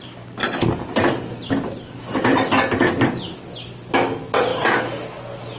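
Metal spoon scraping and clinking against an aluminium pot while stirring dry granulated sugar, in irregular strokes.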